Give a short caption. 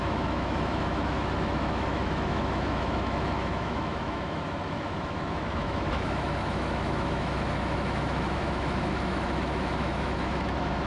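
Fendt 828 Vario tractor running steadily under load while pulling a potato planter across the field, a continuous heavy machine drone.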